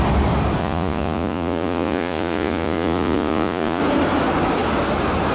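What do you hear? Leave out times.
MTR Kwun Tong Line electric trains running on the track.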